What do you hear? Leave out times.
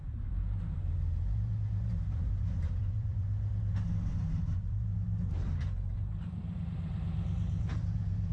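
Small hydraulic excavator's engine running with a steady deep drone that shifts as the boom and bucket are worked through a dig cycle, with scattered knocks and clanks, heard from inside the open cab.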